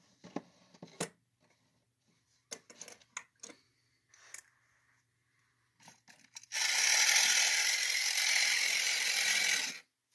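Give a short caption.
A 1967 Hong Kong battery-operated walking robot toy running.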